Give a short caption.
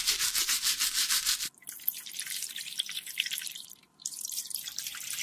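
Close-up scrubbing and brushing on a cosmetic palette with cleanser, in several long stretches, broken by short blips and a quick run of ticks.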